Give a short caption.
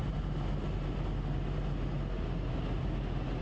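Pickup truck cruising at highway speed, heard from inside the cab: a steady low engine drone under tyre and wind noise.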